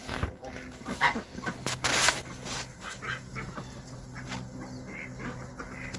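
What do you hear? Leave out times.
A puppy whimpering in short bursts, over a steady low hum.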